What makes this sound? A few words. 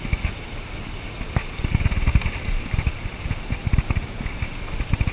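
wind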